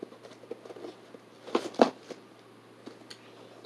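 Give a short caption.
Soft scattered taps and rustles of packaged toy cars (cardboard-and-plastic blister cards) being handled and shuffled.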